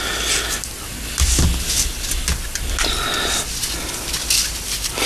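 Light, scattered clicks and taps of trading cards being handled, separated and set down on a table.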